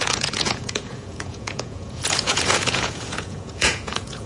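Plastic candy bag crinkling in irregular spells as it is handled, with one sharp snap a little past three and a half seconds in.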